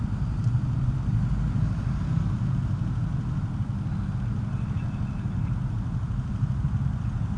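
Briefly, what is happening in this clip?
Steady low rumble of wind and road noise picked up by a helmet-mounted action camera on a moving bicycle.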